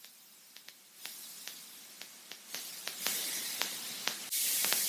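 Static-like hiss that grows louder in a few steps, with scattered faint clicks and no engine tone to be heard.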